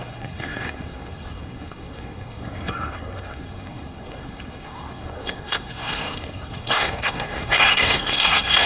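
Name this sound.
rooster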